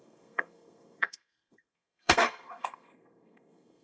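Light clinks of cutlery on dishes, then a louder sharp knock with a short ring about two seconds in and another clink just after, as a fork is picked up from the counter beside a plate and a small bowl.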